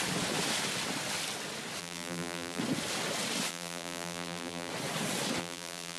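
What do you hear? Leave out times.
Wind buffeting the microphone over sea water churning and splashing around the stern of a sportfishing boat, in uneven gusts.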